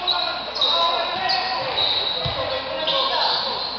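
A basketball thudding on a wooden gym court, one clear bounce about two and a half seconds in, in an echoing hall. Players' and spectators' voices and short high-pitched squeaks run throughout.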